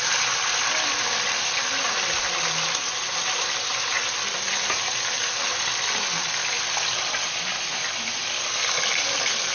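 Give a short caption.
Tilapia frying in hot oil in a wok.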